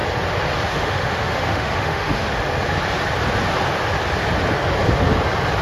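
John Deere X9 combine harvesters running as they harvest barley, a steady low rumble mixed with wind buffeting the microphone.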